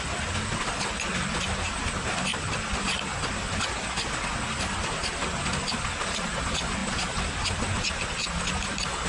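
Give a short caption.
Knife shaving and whittling a thin strip of bamboo.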